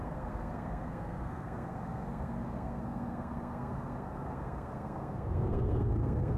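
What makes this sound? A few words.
jet engine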